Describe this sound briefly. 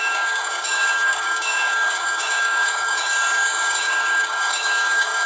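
Rapido MLW M420W model locomotive's sound decoder playing a diesel prime mover idling, thin and without bass through the small onboard speaker.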